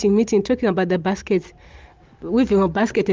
Binga Craft Centre, Binga, Zimbabwe - Barbara Mudimba - I'm a producer...
We are together with Barbara Mudimba and the sales assistant, Viola Mwembe at the Craft Centre in Binga. Viola translates from the ChiTonga. Barbara is a woman from Kariangwe, a village in the Binga district. She started weaving baskets as a means of survival, providing for herself and her family. Here, she tells us about what it means to her being a creative producer.
Barbara used to belong to a club of women basket-weavers in Kariangwe.